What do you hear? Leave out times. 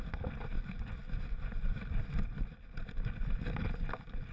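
Movement noise from a GoPro HERO3 strapped to a walking poodle's back: rapid, irregular knocks and rattles of the camera and its mount jostling with the dog's steps, over a rumble of wind and rubbing on the microphone.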